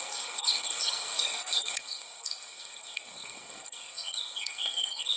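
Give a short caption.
A small songbird chirping.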